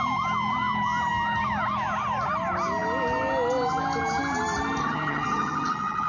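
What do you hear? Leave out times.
Several fire truck sirens sounding at once: overlapping slow rising-and-falling wails.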